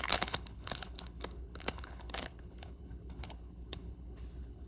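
Plastic trading-card pack wrapper being torn open and crinkled, a dense run of crackles over the first two and a half seconds. After that come a few faint clicks as the cards are handled.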